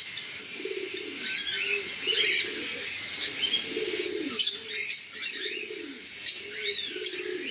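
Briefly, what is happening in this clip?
Cage birds calling together.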